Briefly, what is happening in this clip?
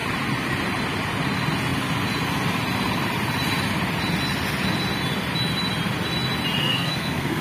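Steady traffic at a busy road junction: car, auto-rickshaw and motorcycle engines and tyres passing.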